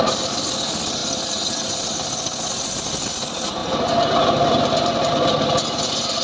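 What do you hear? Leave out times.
Home-built engine-driven sawmill saw (a gergaji srekel) running and cutting johar wood.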